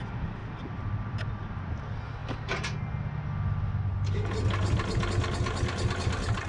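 Allis-Chalmers B-10 garden tractor's single-cylinder engine running at idle, with a few sharp metal clicks. About four seconds in it picks up and runs louder.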